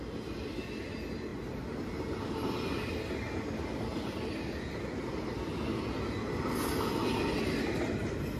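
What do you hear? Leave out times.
Freight train of tank cars and double-stack intermodal well cars rolling past at close range: a steady rumble and clatter of steel wheels on rail, with short, high wheel squeals now and then.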